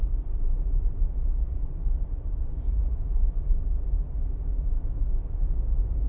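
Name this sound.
car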